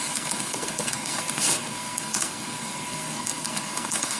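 Computer keyboard being typed on: faint, irregular keystrokes, with a louder pair of key clicks about two and a half seconds in.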